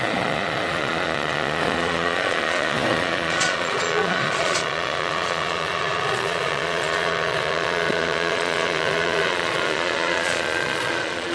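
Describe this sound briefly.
Diesel engines of John Deere tractors working a corn silage pile, a 7230 pulling a dump body and loader tractors pushing up the silage, running loud and steady.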